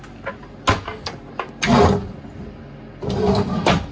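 Small wooden locker door under a boat's helm seat being handled: a sharp click from its catch about a second in, a couple of lighter ticks, then two longer scuffs as the door and seat are moved.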